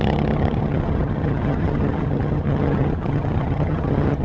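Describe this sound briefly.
Yamaha MT-03 motorcycle engine running steadily at road speed, heard from on board, its pitch drifting slightly up and down with the throttle, over road and wind noise.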